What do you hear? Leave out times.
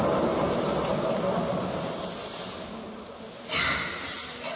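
Stage fog machine jetting smoke with a loud, steady rushing hiss.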